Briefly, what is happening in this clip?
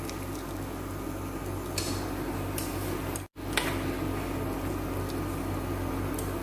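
Steady electrical hum with a low buzz and hiss from a glass-top electric cooktop heating a stockpot of water, with a few faint ticks.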